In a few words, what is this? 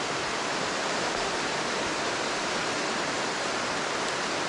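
river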